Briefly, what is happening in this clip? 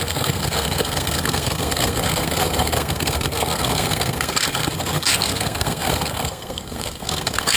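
The plastic hull of an Old Town Vapor 12XT kayak crunching and scraping through thin skim ice: a continuous grinding rumble with sharp cracks of breaking ice now and then.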